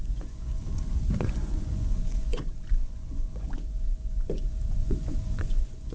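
Steady low rumble of wind and water noise around a small boat on open water, with a faint steady hum and a few light clicks scattered through it.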